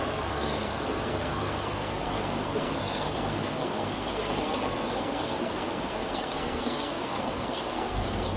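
Outdoor village ambience: small birds chirping now and then over a steady rushing background noise, with a low hum coming in near the end.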